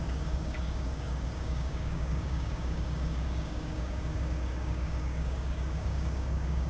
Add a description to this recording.
gas installations hissing with cars, distant bells and city ambience. Soundfield Mic (ORTF decode from Bformat) Binckhorst Mapping Project